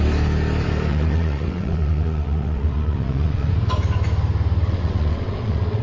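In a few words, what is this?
vehicle engine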